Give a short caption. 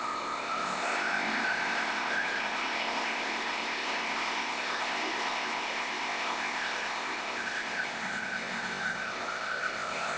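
Electric fan blowing air up a PVC tube: a steady rushing with a motor whine whose pitch shifts as the fan speed is varied.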